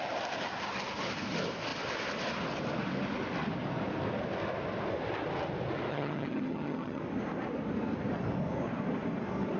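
Jet engines of Blue Angels F/A-18 Hornets flying overhead, a loud steady rush whose pitch drops lower from about halfway through as the jets pass.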